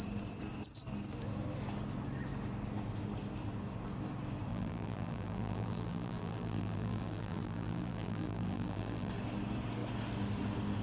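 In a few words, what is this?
cricket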